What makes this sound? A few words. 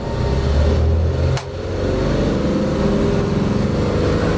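locomotive engine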